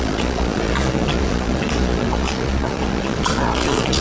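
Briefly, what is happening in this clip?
Close-up eating sounds of a person eating rice and beef soup by hand: irregular wet chewing and lip smacks, over a steady low hum.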